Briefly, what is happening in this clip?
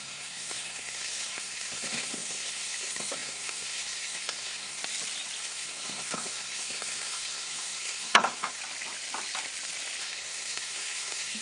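Adana kebabs sizzling steadily as they fry in their own fat in a skillet over a campfire.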